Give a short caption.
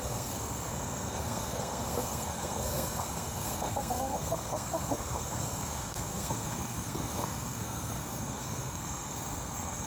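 Chickens clucking softly now and then over a steady, high-pitched insect drone.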